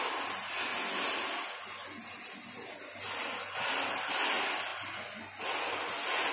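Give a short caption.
Paint spray gun hissing steadily as it applies anti-rust and colour paint to a steel freight-wagon frame.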